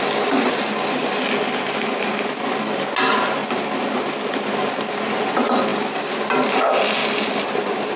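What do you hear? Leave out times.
Stuffed okra sizzling in oil in a wok-shaped pan while a metal ladle turns the pieces over.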